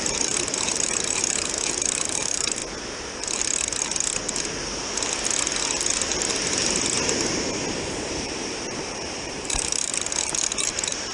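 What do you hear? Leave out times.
Ocean surf breaking and washing up the sand.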